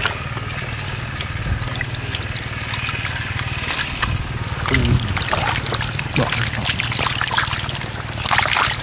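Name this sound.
fish splashing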